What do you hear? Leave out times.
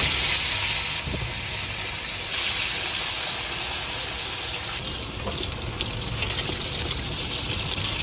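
Coated pomfret fish sliding into hot oil in a wok: the oil starts sizzling sharply as the fish goes in and keeps up a steady, hissing deep-fry sizzle.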